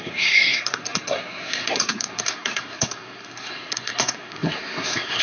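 Typing on a computer keyboard: irregular key clicks in quick runs separated by short pauses, as shell commands are entered.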